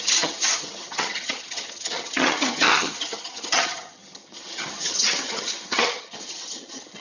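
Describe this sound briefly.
Plastic wrapping rustling and crinkling, with irregular knocks and scrapes from styrofoam packing, as hands dig around inside a foam-packed box.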